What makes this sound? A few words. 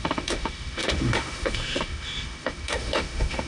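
rivet gun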